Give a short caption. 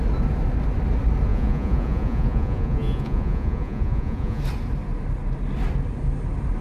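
Car driving at steady speed, heard from inside the cabin: a continuous low rumble of engine and road noise.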